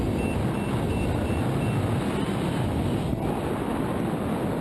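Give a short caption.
Loud, steady rush of airflow buffeting the camera microphone on a hang glider in flight.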